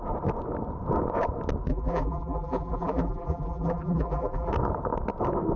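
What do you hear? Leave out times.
Underwater reef sound picked up by a camera in a waterproof housing: a muffled low rumble with a steady hum, and many scattered sharp clicks.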